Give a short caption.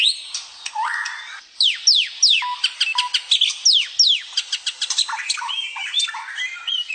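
White-rumped shama (murai batu) singing: a loud, near-continuous stream of varied whistled phrases with quick up-and-down sweeping notes and chattering runs, broken by a few short pauses.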